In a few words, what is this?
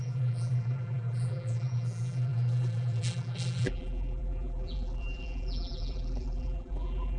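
room tone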